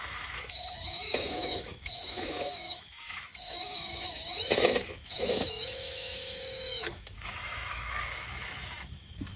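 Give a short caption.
A 1/14 scale hydraulic RC excavator working: a steady high electric whine from its pump and motors, with pitches that waver up and down as the boom and bucket move. The sound breaks off briefly several times.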